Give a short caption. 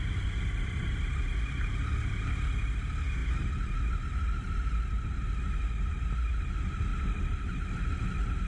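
Triumph adventure motorcycle's engine running steadily at low road speed, with wind rush on the microphone.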